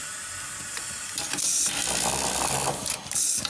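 Automatic glove label-sewing machine running a cycle: a stretch of rapid stitching in the middle, with two short bursts of air hiss from its pneumatic parts about a second and a half apart.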